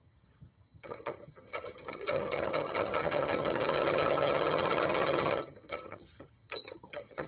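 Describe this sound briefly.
Brother domestic sewing machine stitching.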